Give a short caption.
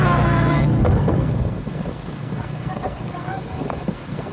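Motor tricycle riding along a road, its running noise mixed with wind buffeting the microphone.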